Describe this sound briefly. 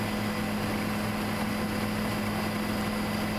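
Tour helicopter in flight, heard from inside the cabin: engine and rotors running steadily as a loud, unchanging drone with a strong low hum and a thin high tone.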